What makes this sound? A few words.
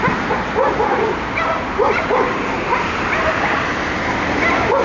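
dog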